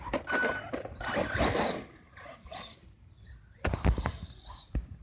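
A dog panting and snuffling as it noses at an RC truggy, with irregular clicks and knocks from the truck's plastic body.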